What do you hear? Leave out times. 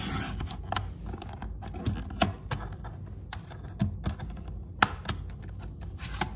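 Hands handling and rubbing a sheet of printed paper labels on a desk.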